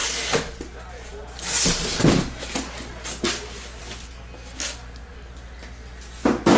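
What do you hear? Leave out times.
Cardboard shipping case being opened and handled by hand. There are a few light clicks.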